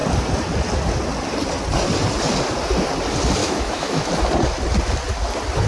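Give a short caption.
Wind buffeting the microphone over sea swell washing against the rocks, with a few sharp clicks.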